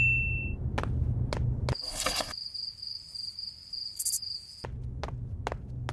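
Low steady hum with footsteps on a hard floor about half a second apart. About one and a half seconds in, the hum cuts off and crickets chirp in a steady high trill; about four and a half seconds in, the hum and footsteps return.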